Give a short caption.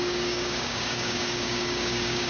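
Haas VF-2 CNC vertical mill running its warm-up program with the spindle turning: a steady machine whine and hum.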